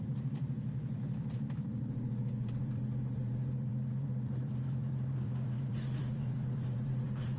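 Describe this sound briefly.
Diesel railcar's underfloor engine running with a steady drone, heard from beneath the carriage, together with the rumble of the wheels on the rails.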